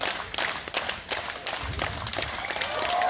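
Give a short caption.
Audience clapping steadily.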